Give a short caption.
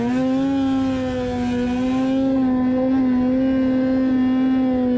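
Snowmobile engine running at high, steady revs under load as the sled climbs a snow slope.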